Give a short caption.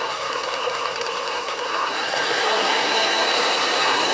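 Kenmore 158.1040 sewing machine running with a cutwork needle and no thread, so only the motor is heard and no bobbin noise.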